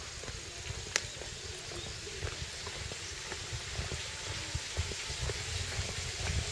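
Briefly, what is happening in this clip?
Outdoor woodland ambience with a steady hiss that swells and fades.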